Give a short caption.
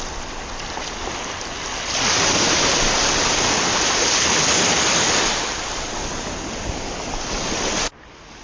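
Small waves breaking and washing up a sandy beach, with wind on the microphone.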